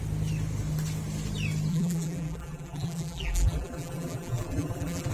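A steady low mechanical hum, with a few short, high, falling chirps over it.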